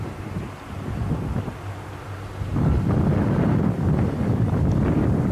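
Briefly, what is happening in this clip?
Wind buffeting a camcorder microphone outdoors.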